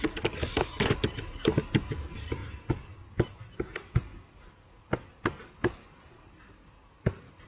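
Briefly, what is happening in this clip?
Irregular sharp clicks and taps of a computer mouse and keyboard, some coming in quick runs of keystrokes.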